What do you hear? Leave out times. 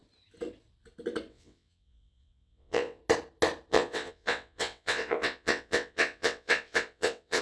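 Knife whittling a point onto a green stick.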